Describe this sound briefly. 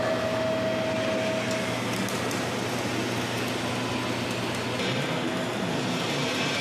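Arc welding on stainless-steel tank fabrication: a steady hiss.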